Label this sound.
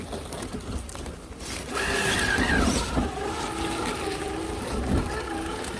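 RC car motor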